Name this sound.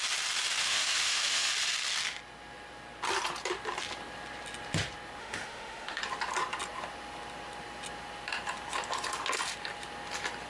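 BB pellets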